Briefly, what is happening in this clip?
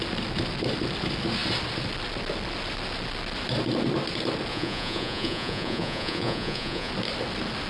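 Scattered light clicks and taps of small metal parts and a tool being handled.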